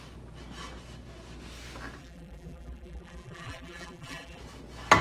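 Towel rubbing and scrubbing along a metal dirt bike exhaust pipe in soft repeated strokes, wiping off rust loosened by rust remover. A sudden louder sound comes near the end.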